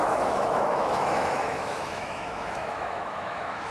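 Wind rushing past the microphone and tyre noise from an electric bike at speed under hard acceleration: a steady rush with no motor whine to be heard, loudest in the first second and slowly easing off.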